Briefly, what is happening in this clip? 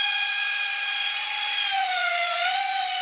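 Scattered clicks and knocks of wood and tools being handled, with two louder short noisy bursts.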